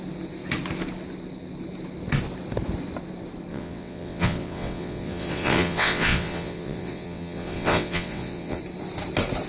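Plastic DVD cases and discs handled: irregular light clicks and taps, about eight in all.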